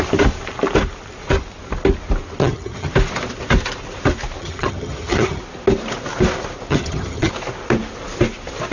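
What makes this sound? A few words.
digging tool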